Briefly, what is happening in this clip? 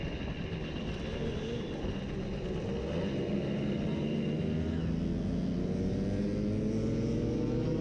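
Simson two-stroke moped engines running under way, their pitch holding and shifting.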